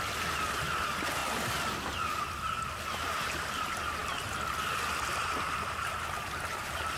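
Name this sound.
ocean waves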